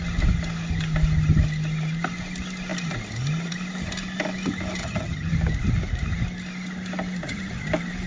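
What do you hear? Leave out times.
A few sharp clicks and knocks.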